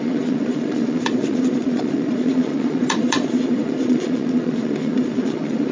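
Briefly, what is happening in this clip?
Paintbrush working oil paint on a linen panel: faint scratchy strokes and a few light taps.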